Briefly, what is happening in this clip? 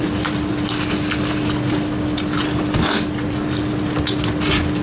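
Close-miked biting and chewing of crunchy raw food, with repeated sharp crunches scattered through, over a steady low hum.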